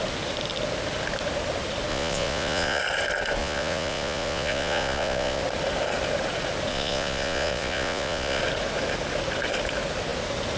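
Underwater sound of a freshwater stream picked up through a GoPro's waterproof housing: a steady, muffled hum with scattered clicks and ticks, and one louder, rougher burst about three seconds in.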